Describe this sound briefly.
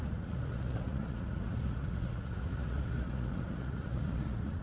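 Steady wind rushing over the microphone of a camera on a moving road bicycle, a low even rumble, with a faint steady high tone running underneath.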